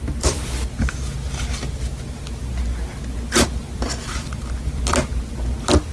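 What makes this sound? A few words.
slime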